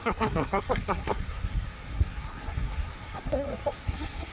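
A hen clucking: a quick run of about eight clucks in the first second and a half, then a softer, lower cluck about three and a half seconds in, over a low rumble.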